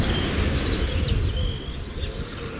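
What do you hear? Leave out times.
Small birds chirping and whistling in short, scattered calls throughout.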